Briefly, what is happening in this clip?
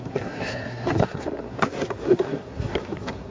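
Scattered light knocks and rustling as things are handled in a golf cart.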